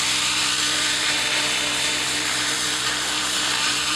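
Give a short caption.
Radio-controlled model helicopter in flight: a steady motor and rotor whine whose pitch dips and rises over and over as it manoeuvres back and forth.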